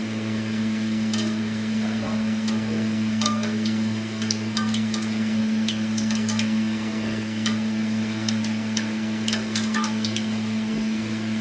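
Steady low hum with scattered faint ticks and crackles from a frying pan of cooking oil heating on an electric stove, the oil not yet hot.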